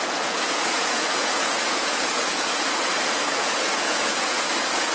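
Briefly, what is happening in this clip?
Mountain stream rushing over rocks in a small white-water rapid: a steady, unbroken rush of water.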